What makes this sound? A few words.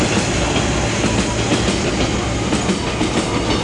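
train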